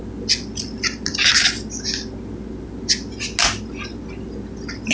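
Hard plastic trading-card holders clicking and sliding against each other as cards are handled and taken off a stack: a scattering of soft clicks and short scrapes, the sharpest about three and a half seconds in.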